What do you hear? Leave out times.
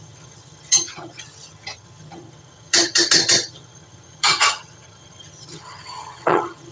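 A cooking utensil clinking against a metal wok while fish in coconut milk is stirred.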